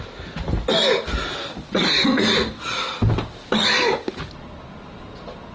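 A man coughing into his fist: a fit of about five coughs, roughly a second apart, that stops about four seconds in.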